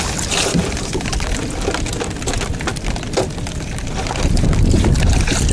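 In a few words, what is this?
wind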